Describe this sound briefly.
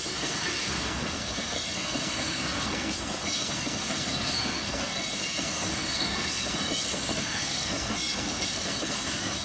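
Tank cars of an ethanol freight train rolling past: a steady, loud rumble of steel wheels on rail, with a thin high wheel squeal running through it.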